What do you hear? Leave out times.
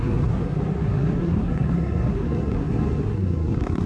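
Motorcycle engine running under way, its pitch rising and falling several times as the rider accelerates and eases off, over a steady low rumble.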